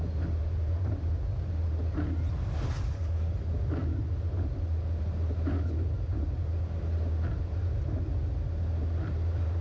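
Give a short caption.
MAN LE280B truck's diesel engine and tyres at highway cruise on a wet road.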